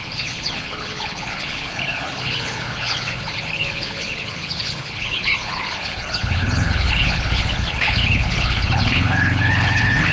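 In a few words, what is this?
rooster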